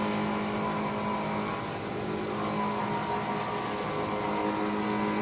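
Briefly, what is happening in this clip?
Haas CNC milling machine running as it mills an impeller under coolant spray: a steady machine hum that shifts pitch a few times as the cut changes.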